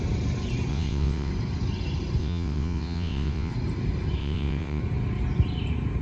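Outdoor ambience: a low steady rumble of noise with a bird's faint short chirps repeating about once a second and a few light ticks.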